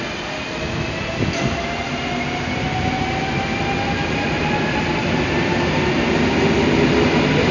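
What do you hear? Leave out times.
A non-stopping train approaching the station, its rumble growing steadily louder, with a faint whine that slowly rises in pitch.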